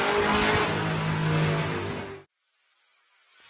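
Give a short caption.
Supercharged V8 of a Cadillac CTS-V running a dyno pull.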